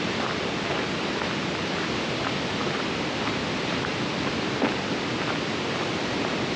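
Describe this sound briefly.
Steady rushing of a river, an even hiss of water.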